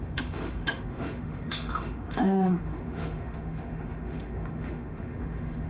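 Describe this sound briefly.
Close-up chewing of a mouthful of chocolate cereal in milk, with small wet mouth clicks.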